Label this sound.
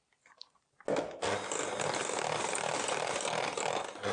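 hand mixer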